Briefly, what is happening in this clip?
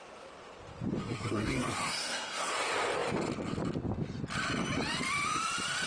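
Radio-controlled 6x6 monster truck with a brushless electric motor, its high whine rising and falling in pitch again and again as it speeds up, slows and passes, over the noise of tyres on asphalt.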